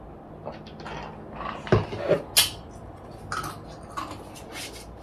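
Tarot cards being handled and shuffled in the hands, giving several short crisp flicks and rustles. A plastic drinking cup is set down on the wooden tabletop about two seconds in with a solid knock, the loudest sound.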